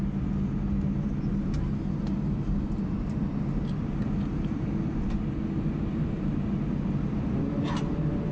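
Jet airliner cabin noise as the plane rolls along the runway after landing: a steady low rumble of engines and wheels. A brief rattle about seven and a half seconds in.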